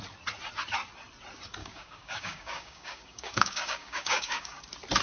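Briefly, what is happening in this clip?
A dog panting in quick, uneven breaths.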